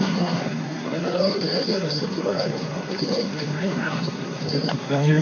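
High-pitched chirping in short, quick pulses that come in irregular runs, like an insect, over a faint murmur of distant voices.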